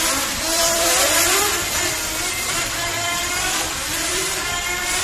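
Electric 1/10 RC touring cars running on a track: their motors whine, rising and falling in pitch again and again as they speed up and slow down, over a steady hiss.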